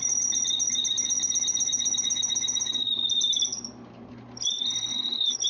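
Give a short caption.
Floor-mounted drill press running with a steady hum while its long 1/2-inch bit bores a deep hole through a maple block, the bit squealing high-pitched in the cut.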